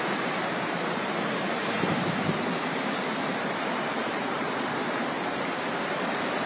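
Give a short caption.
Flash-flood water rushing in a fast torrent, a steady roar of churning water.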